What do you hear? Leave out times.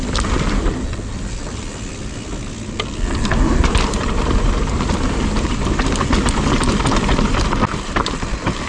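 Nukeproof Mega 290 downhill mountain bike riding fast down a dirt trail: tyres rolling over dirt and rocks, with constant rattling and clicking from the chain and frame over bumps, under a steady low rumble.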